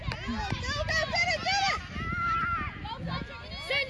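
Children's voices shouting and calling out over one another, high-pitched and overlapping, with no clear words.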